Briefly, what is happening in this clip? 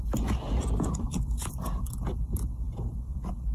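Black electrical tape being pulled off the roll and pressed around a plastic switch module: a scatter of small crackles and sharp clicks.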